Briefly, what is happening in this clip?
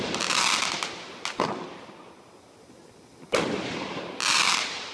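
A Great Grizzly Noisy Boyz consumer fireworks cake firing shot after shot.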